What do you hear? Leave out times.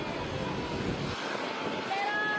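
Jet airliner (Airbus A321neo) on its takeoff roll and rotation, its engines at takeoff power giving a steady rumble.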